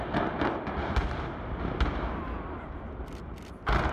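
Explosive demolition charges bringing down a power station boiler house: a rapid series of sharp bangs over a low rumble. A second loud burst of bangs comes about three and a half seconds in.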